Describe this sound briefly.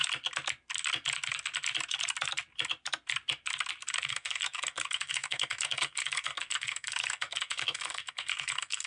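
Fast, continuous typing on a TMKB T63 mechanical keyboard with TMKB Blue clicky switches, similar to Gateron Blues, under ABS keycaps on an aluminum plate in a plastic case. It makes a dense clatter of sharp clicks with a few short breaks.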